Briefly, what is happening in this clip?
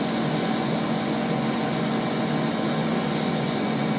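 Tow-behind wood chipper's engine running steadily at a constant speed.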